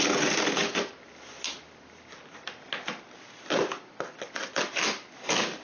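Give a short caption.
Scissors slitting the packing tape along the seam of a cardboard shipping box: scraping and tape-ripping noises in several short bursts.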